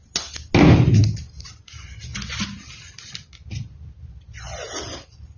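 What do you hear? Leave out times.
Green painter's tape being pulled off the roll and torn into strips, several separate rips, with handling noise as the strips are pressed around a plastic bottle onto cardboard.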